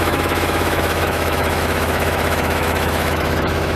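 1988 Pontiac Trans Am GTA's V8 running at a steady idle while warming up from a cold start, a rapid, even pulsing drone that sounds like a Cessna. The engine runs poorly, which the owner suspects is an air or fuel problem rather than spark.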